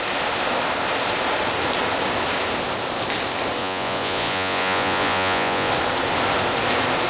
Mild Rain ambience edlarez vsnr